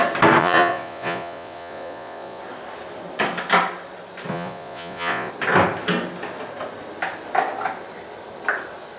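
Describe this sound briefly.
Kitchen handling sounds: a string of knocks and clunks as cookware is moved about and a wall cupboard is opened and shut.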